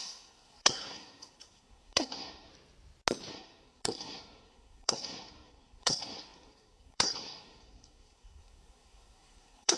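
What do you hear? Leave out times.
AR-15 rifle shots striking a sheet-metal box, each a sharp crack with a metallic clang and short ring.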